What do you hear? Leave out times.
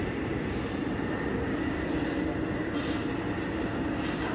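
Incheon Metro Line 1 train's Alstom IGBT traction inverter and motors whining as the train pulls away from a station.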